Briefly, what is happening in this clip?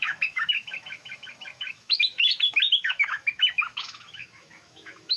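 Stripe-throated bulbul singing.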